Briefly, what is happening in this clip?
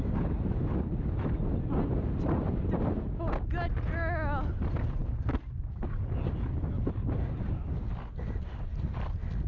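Wind buffeting a helmet-mounted camera microphone as a horse gallops, with its hoofbeats on turf.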